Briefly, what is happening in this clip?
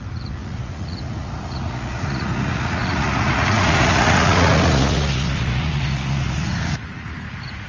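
Outdoor field sound.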